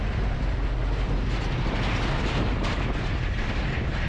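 Heavy cargo truck passing close by on a gravel road, its engine and tyres giving a steady loud rumble, mixed with wind on the microphone.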